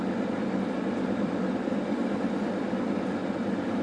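Monzana hot-air fryer running at 200 °C mid-cook: the steady, unchanging noise of its fan blowing hot air.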